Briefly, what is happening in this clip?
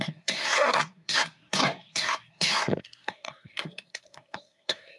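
A slotted metal spatula scrapes and taps against a metal kadai (wok) in quick repeated strokes, mashing and mixing a thick, wet mixture of grated paneer, milk powder and milk.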